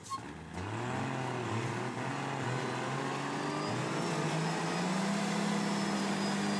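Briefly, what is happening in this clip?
Heavy truck engine revving hard under load as it works through deep mud.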